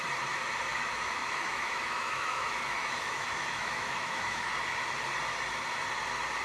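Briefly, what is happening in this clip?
Handheld hair dryer running steadily, blowing to dry a coat of white acrylic primer paint.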